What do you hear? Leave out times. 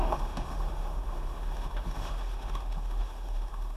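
Fat bike rolling over a dry-leaf-covered dirt trail, heard from a handlebar-mounted camera: a steady low rumble and rustle of the wide tyres, with a few sharp clicks and rattles from the bike.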